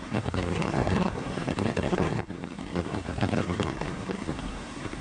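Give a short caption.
Cessna 150's Continental O-200 four-cylinder engine and propeller at full throttle in a climb: a steady low drone with rushing wind noise.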